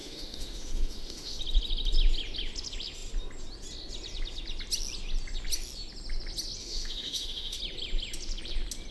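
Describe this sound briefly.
Songbirds singing.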